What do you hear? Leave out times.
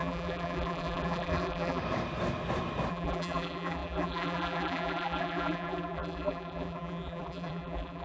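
DART light rail trains (Kinkisharyo cars) running on street-level track, with a steady rumble of motors and wheels.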